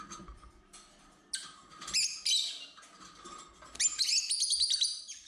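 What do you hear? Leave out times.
Lovebirds calling: many short, sharp, high-pitched chirps and shrill screeches in quick bursts, with a few dull low thuds between them.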